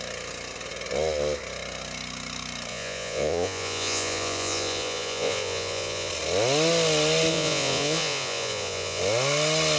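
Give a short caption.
Gas chainsaw running at full throttle, cutting through a fallen tree trunk; its pitch sags and recovers again and again as the chain bites into the wood.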